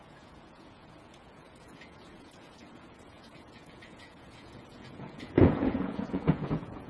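Steady rain hiss, then a sudden thunderclap about five seconds in, rumbling on with uneven rolls.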